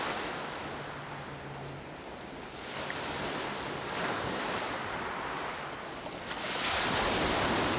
Soundscapes > Nature
Beach ambience recorded in Calanque Saint Barthélémy, Saint-Raphaël, France Small/tiny waves crashing on the beach's peebles. Some traffic from the road. Recorded with a tascam DR40.